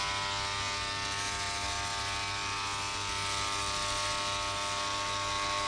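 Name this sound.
hair clippers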